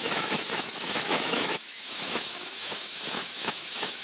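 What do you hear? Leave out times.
Angle grinder with an abrasive disc grinding the flat of a chainsaw-bar steel machete blank, a steady hissing rasp.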